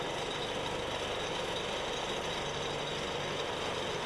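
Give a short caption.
Ditch Witch HT150 crawler tractor's engine running under load while its vibratory plow blade shakes through the soil, laying conduit.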